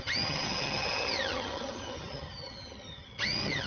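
Dyson DC25 upright vacuum running in short bursts: a high motor whine rises, holds for about a second and falls away, then a second, shorter rise and fall near the end. The brush roller is spinning again after being freed by hand.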